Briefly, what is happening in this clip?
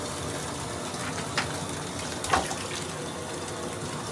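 A bathtub filling from the tap: a steady rush of running water, with a few sharp knocks.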